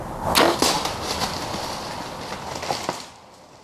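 A bow shot at a whitetail buck: the sharp snap of the bowstring's release, then about a quarter second later the arrow's hit, which the hunter calls a double-lung hit. It is followed by a fading rustle of the deer running off through leaves and brush.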